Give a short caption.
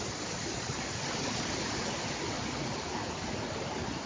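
Small rocky waterfall cascading over boulders.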